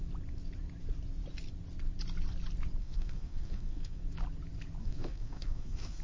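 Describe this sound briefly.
Steady low hum of a bass boat's bow-mounted electric trolling motor, with a rumble of wind on the microphone and scattered light clicks and ticks from the rod, reel and lure.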